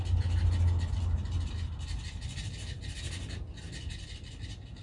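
Scratch-off card being scratched off by hand: a quiet, rapid run of short scratching strokes that thins out near the end.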